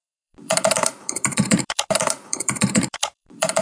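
Computer keyboard typing: runs of rapid key clicks in several bursts with short pauses, starting about half a second in.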